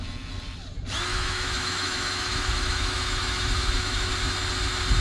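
Cordless drill boring out the old locking screws set into the thread of a stainless steel rudder stock. A lighter start for about a second, then the bit bites and the drill runs loud and steady with an even whine, stopping abruptly.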